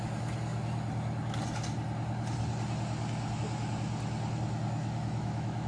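Truck engine idling steadily, a constant low drone, with a brief clatter about a second in.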